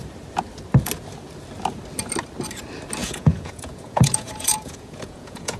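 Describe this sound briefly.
Retainer clip being worked back onto the thermostat housing and coolant crossover pipe of an R56 Mini Cooper S's N14 engine: scattered clicks, taps and scrapes of the clip against the housing and nearby parts.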